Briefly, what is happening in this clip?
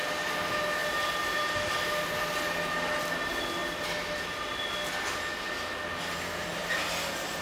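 Container freight train hauled by a BLS electric locomotive running past.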